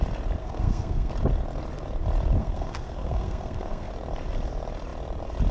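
Riding noise from a bicycle rolling along an asphalt path, mostly a low rumble of wind buffeting the microphone, with a steady hum underneath and a couple of light knocks.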